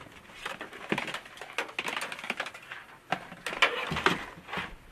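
Hand rummaging among old TVs and a plastic tote, shifting and knocking things about: an irregular run of knocks, clatters and scrapes, the loudest one right at the start.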